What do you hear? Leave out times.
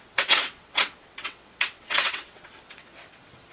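Irregular sharp clicks, taps and clacks of hard parts being handled and fitted at the top of a window frame while a window air conditioner is installed. They come in uneven clusters, a few louder clacks standing out.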